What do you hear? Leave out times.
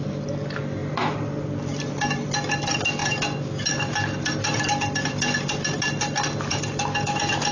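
Stainless steel wire whisk beating semolina batter in a glass bowl.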